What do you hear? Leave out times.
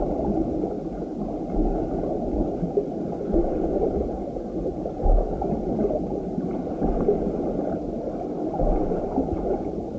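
Muffled underwater water noise.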